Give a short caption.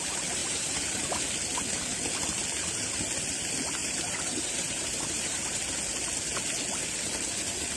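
Steady running water trickling and splashing into a pond from an inflow pipe.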